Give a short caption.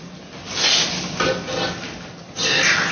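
A metal spoon clinking and scraping against metal pots and bowls, in a handful of separate clatters, some leaving a short metallic ring.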